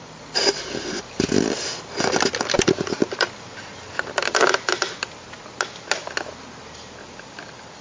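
Handling noise close to the microphone: rustling and scraping with a run of sharp, irregular clicks, starting about half a second in and stopping a couple of seconds before the end.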